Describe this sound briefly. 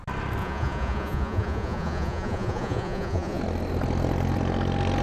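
A vehicle engine running steadily.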